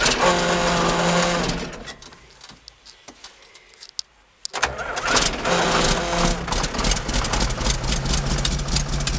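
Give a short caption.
John Deere 4840's turbocharged six-cylinder diesel cranking on the starter, stopping briefly.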